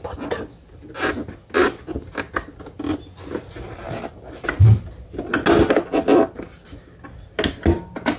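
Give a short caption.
Scattered clicks and knocks from handling a stand mixer: the metal dough hook and the tilt-head being fitted, lowered and raised over the stainless steel bowl.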